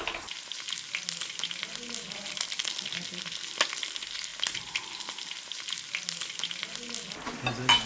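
Food frying in hot oil: a steady crackling sizzle dotted with many small pops. It starts about half a second in and gives way near the end.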